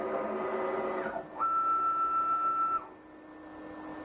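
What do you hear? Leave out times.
Stepper motors of a 6040 CNC router whining at steady pitches as the axes drive to their home switches one after another. Each motion stops abruptly.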